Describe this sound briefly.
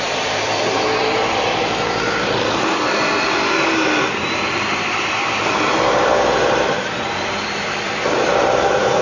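Hitachi abrasive cut-off saw running and cutting through a steel flat bar, the grinding growing louder in several stretches as the disc is pressed into the metal.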